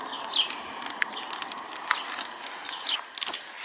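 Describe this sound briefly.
A bird chirping in short, falling calls at irregular intervals over a faint steady hiss, with a couple of soft clicks.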